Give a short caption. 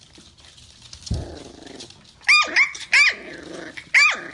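Miniature dachshund puppies growling and yipping over a bone.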